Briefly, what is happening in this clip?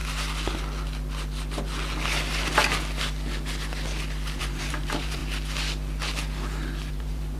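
A wad of paper tissue rubbing and crinkling against a rimless eyeglass lens, wiping off glue residue, in uneven scratchy bursts with a few sharp clicks. A steady low hum runs underneath.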